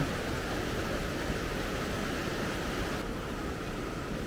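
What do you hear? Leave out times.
Swift river water rushing steadily.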